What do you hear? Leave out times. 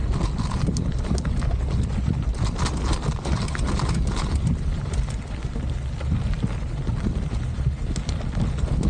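Mountain bike rolling fast downhill on a loose gravel dirt road: knobby tyres crunching and clattering over stones under a steady heavy low rumble.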